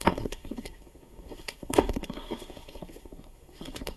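A carving knife slicing into a block of basswood (linden), with sharp cracks as the blade cuts through the grain: the loudest about a quarter second in and at about two seconds, with scraping between them. The wood cuts a bit rough.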